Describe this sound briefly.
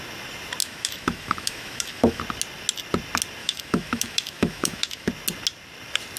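Irregular run of sharp metallic clicks from an M1895 Nagant revolver being unloaded by hand. The cylinder is clicked round chamber by chamber, and the 7.62 Nagant cartridges are pushed out one at a time through the loading gate.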